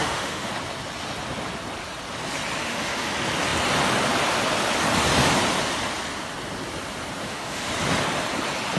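Small sea waves breaking and washing up a sandy beach. The surf swells and fades every few seconds, with wind buffeting the microphone.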